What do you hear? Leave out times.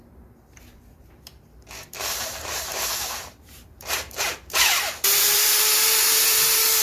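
Cloth rubbing oil into a wooden branch, with soft handling knocks and one sharp knock. Later a cordless drill with a twist bit runs in a few short bursts.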